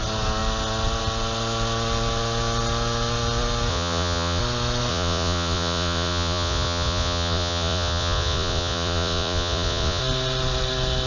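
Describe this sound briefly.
50cc two-stroke pocket bike engine on a motorized bicycle running at steady cruising revs.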